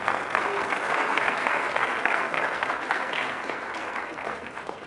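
Audience applauding, the clapping slowly dying away near the end.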